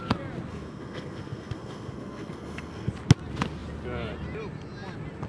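Sharp thuds of a soccer ball being struck during a goalkeeper drill: two strikes close together at the start, one about midway and the loudest near the end. Faint voices sound in the background.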